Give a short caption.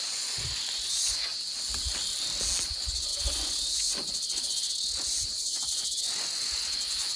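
A steady high-pitched insect chorus.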